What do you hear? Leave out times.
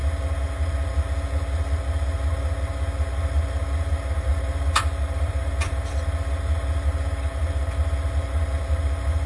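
Heavy truck engine idling steadily, a constant low rumble, with five sharp clicks spread through it.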